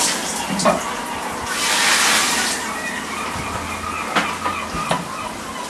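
Outdoor ambience coming through an open doorway: an even hiss that swells twice, with a few light knocks about a second in and again near the end.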